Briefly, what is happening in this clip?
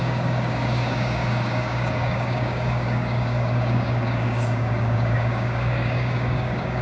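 Heavy road-construction machinery's diesel engines running steadily under work, a deep continuous engine drone.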